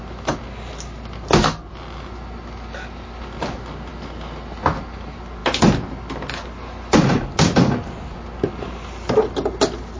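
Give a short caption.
Wooden shipping crate being taken apart: irregular knocks and bangs of boards and tools on wood.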